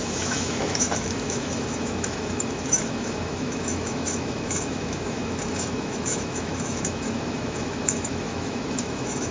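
Light metallic clinks of a small chain and a winch cable hook being handled as the hook is fastened onto the chain. The clicks come irregularly throughout, over a steady low room hum.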